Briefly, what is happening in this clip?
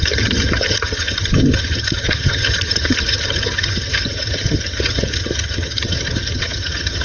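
Muffled underwater water noise recorded by a submerged camera: gurgling and rushing water.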